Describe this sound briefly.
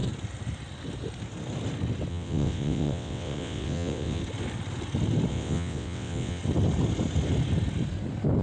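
Motorcycle on the move.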